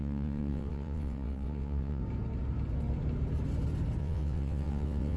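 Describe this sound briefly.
Volvo B11RT coach's rear-mounted 11-litre six-cylinder diesel engine and road rumble heard from inside the passenger saloon, the engine note rising and falling several times as the coach drives.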